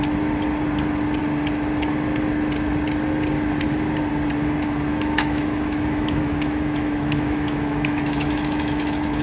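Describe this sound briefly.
Outboard motor running at low speed as the skiff is powered up onto its trailer.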